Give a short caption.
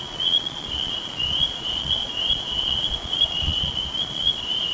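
A continuous high-pitched insect trill, steady and finely pulsing, with soft scattered low rumbles underneath.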